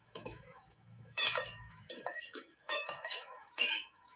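Cutlery clinking and scraping against dishes: a few sharp clatters, the loudest about one and a half seconds in, around three seconds and near four seconds.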